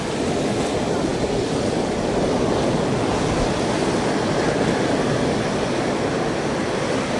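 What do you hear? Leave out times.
Ocean surf washing up a beach over sand and rocks.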